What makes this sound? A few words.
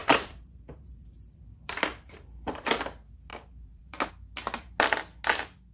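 plastic case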